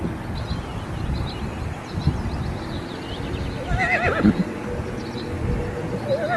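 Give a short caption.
Icelandic horses whinnying: three calls with a quavering pitch.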